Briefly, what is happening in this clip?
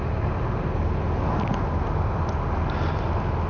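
Diesel engines of two tracked excavators running with a steady low drone.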